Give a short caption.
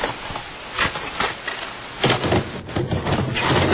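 Loud, steady static hiss like that of a blank VHS tape or untuned analogue channel, with scattered crackles.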